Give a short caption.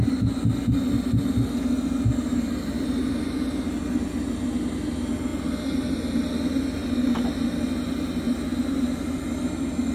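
Roborock Q Revo robot vacuum running on carpet, a steady motor and fan hum.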